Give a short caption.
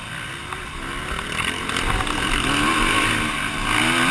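KTM EXC-F 250's single-cylinder four-stroke engine being ridden hard, revving up and down over and over with throttle and gear changes.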